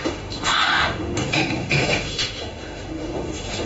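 Metal fork and spoon stirring and lifting instant noodles in broth in a plastic tub: two short scraping sounds in the first second, then a few light clicks, dying away near the end.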